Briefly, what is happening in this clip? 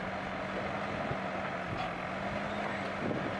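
ACE backhoe loader's diesel engine running under load while the backhoe arm digs, with a steady hum that dips and rises a little in pitch as the hydraulics work. Scattered knocks from the bucket and arm.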